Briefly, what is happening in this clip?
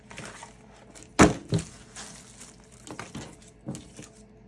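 Knocks and clacks from a NOCO GB40 jump starter and its plastic battery clamps as they are handled and set down on a cloth-covered table, with soft rustling between them.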